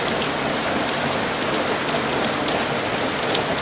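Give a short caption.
Steady rain: an even hiss with small drop ticks scattered through it.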